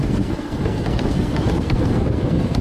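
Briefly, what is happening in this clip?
7½-inch gauge ride-on miniature train rolling along its track: a steady low rumble of wheels on rail with scattered light clicks, and wind buffeting the microphone.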